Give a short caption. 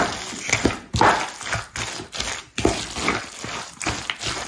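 Hands mixing and squeezing cooked pasta with shredded vegetables in a plastic bowl: irregular soft squelches and rustles, one short burst with each turn of the hands.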